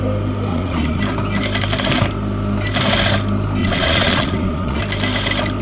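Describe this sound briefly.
Sewing machine running, its motor humming steadily under a fast stitching rhythm as it tacks a seam.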